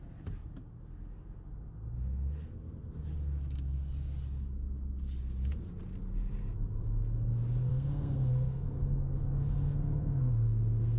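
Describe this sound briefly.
2019 Lamborghini Urus's twin-turbo V8, heard from inside the cabin while accelerating from low speed.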